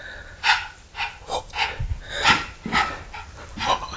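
A small dog panting faintly in short, uneven breaths.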